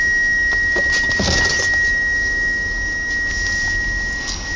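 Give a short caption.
A steady high-pitched whine runs throughout.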